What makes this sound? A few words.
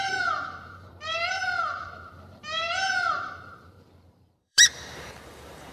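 boar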